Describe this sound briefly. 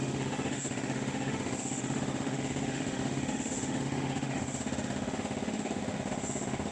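A scooter's 157QMB (GY6-type 150 cc four-stroke single-cylinder) engine idling steadily after being rebuilt with a new crankcase seal and gasket.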